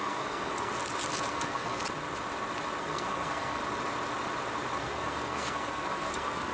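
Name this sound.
car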